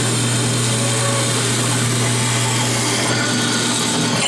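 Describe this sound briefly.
Vertical metal-cutting bandsaw running with its blade cutting through thin sheet steel.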